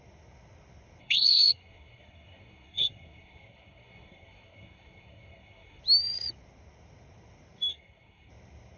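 Four high, loud whistles: one sliding up and then held briefly about a second in, a short pip, another short held whistle about six seconds in, and a last short pip near the end, over a steady low background rumble.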